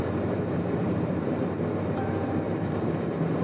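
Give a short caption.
Steady drone of a moving vehicle: a constant low engine and road hum under a haze of wind and tyre noise.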